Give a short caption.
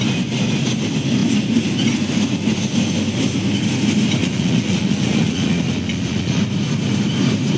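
Freight train cars rolling past at speed.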